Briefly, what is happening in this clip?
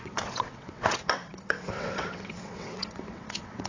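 Irregular light clicks and knocks of kitchenware and food being handled as the dish is readied for serving.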